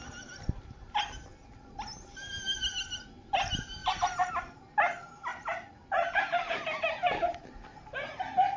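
A dog whimpering and yelping in a run of short, high calls with brief pauses between them.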